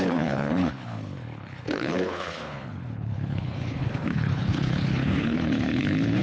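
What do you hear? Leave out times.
Gas Gas factory four-stroke single-cylinder motocross bike being ridden hard around a dirt track, its engine revving up and falling away again and again as the rider accelerates, jumps and backs off for corners.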